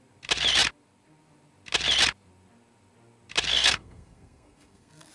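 Camera shutter sound firing three times, about a second and a half apart, as thumbnail photos are taken.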